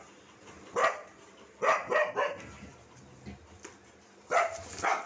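Pet dog barking in short sharp barks, about seven in bunches, at a red LPG gas cylinder it is afraid of.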